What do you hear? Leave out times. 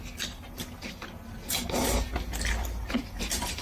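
Eating sounds: noodles slurped from a cup with chopsticks.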